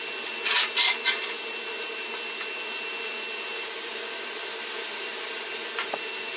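Electric arc welding on stainless steel: a steady hiss of the arc, with a few louder crackles about half a second in and again near the end.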